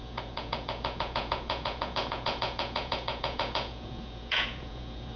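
A plastic scoop tapped rapidly against the rim of a plastic mixing container to knock its contents into the soap batter, about seven light taps a second for three seconds. One sharper click follows near the end.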